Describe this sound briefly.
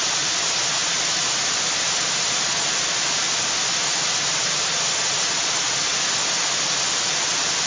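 Steady, even hiss of static, brightest in the high range, with nothing rising above it.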